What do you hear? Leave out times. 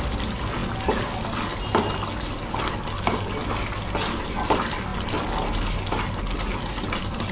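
Thick cauliflower gravy simmering in a pan on the stove.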